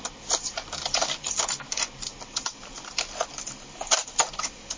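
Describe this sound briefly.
Hands handling and opening clear plastic pen packaging.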